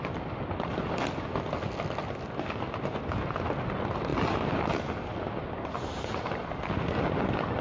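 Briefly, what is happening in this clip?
Fireworks and firecrackers going off all around at once.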